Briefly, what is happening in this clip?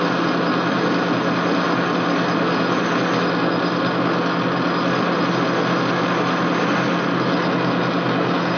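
Metal lathe turning a shaft blank for an Acme lead screw while a cutting tool takes a pass along it: a steady motor and gear hum with a high whine and the hiss of the cut.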